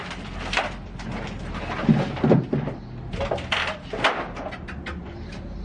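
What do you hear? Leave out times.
A plastic shopping bag rustling as things are taken out of it, with scattered knocks, thuds and clicks from boxes and containers being handled and set down. The noises come in several clusters rather than steadily.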